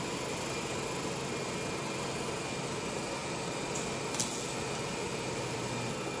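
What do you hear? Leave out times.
A steady machine hum at an even level.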